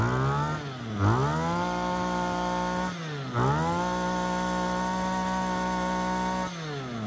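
Small 22 cc two-stroke engine of a used Japanese brush cutter being throttled: it drops back, revs up to a high steady whine, dips briefly about two and a half seconds in, revs up and holds again, and falls back to idle near the end. The seller calls its running very quiet.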